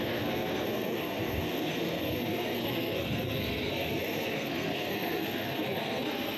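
The small hard wheels of a child's rolling suitcase rattling steadily over a grooved concrete apron.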